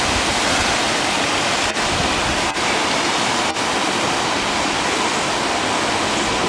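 Steady rushing hiss of a waterfall's falling water, even throughout apart from four brief dips in the first half.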